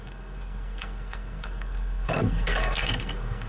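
A few light clicks of a precision screwdriver working at small screws in a phone's metal midframe, then a short, loud metallic clatter about two seconds in as small metal parts are handled or set down.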